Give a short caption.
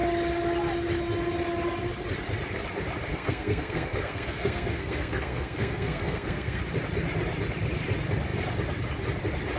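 Freight train of open coal wagons hauled by twin WAG-7 electric locomotives rolling past with a steady rumble and clatter of wheels on the rails.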